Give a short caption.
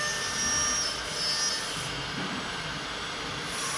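Three-spindle CNC wood router (STM1325-3T) running, its spindle cutting a groove into a wooden cabinet-door panel: a continuous rushing noise of the cutter in the wood.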